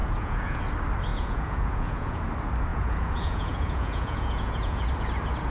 Thamesmead, UK - Southmere 2
Recorded with a stereo pair of DPA 4060s and a Marantz PMD 661